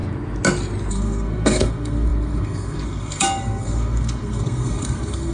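A metal spoon clinking against a ceramic bowl and a measuring cup as yogurt is scraped out and stirred into milk: about four sharp clinks, the last with a short ringing note.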